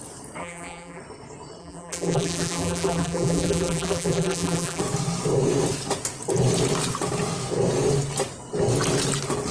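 Electrolux LM08 top-load washing machine agitating a load of clothes in soapy water. About one and a half seconds in it starts swishing back and forth in an even rhythm, a little under a second per stroke, with the motor and water sloshing at each stroke.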